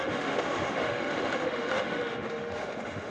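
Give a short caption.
Talaria electric dirt bike riding a rough trail.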